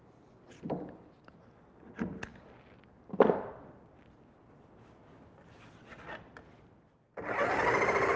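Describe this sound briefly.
A few short scratching strokes: a scratch awl scoring a line along a plywood template on the varnished transom.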